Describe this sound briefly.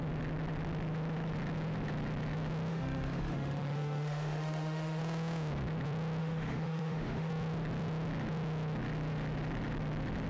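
Motorcycle engine running at a steady cruising speed.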